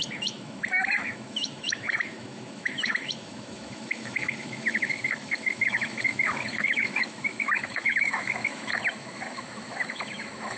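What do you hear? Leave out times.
Bird calls: short chirping, squawking notes repeated irregularly, in quick clusters, over a steady high hiss.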